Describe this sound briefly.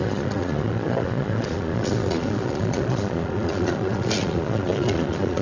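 Light clicks and rustles of a plastic LED-strip reel being handled and the strip's adhesive backing being peeled off, over a steady low hum.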